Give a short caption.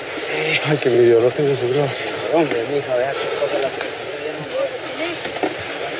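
Scuffling with scattered knocks and wordless human voices.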